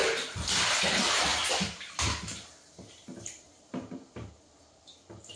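A baby splashing in bathwater: a loud burst of splashing for about two seconds, a sharp knock just after, then a few smaller splashes and taps.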